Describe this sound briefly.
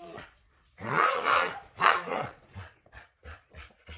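A dog vocalizing.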